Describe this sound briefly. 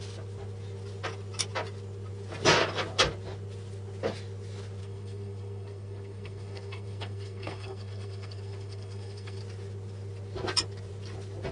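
Steel parts of a homemade drill vise handled and fitted together.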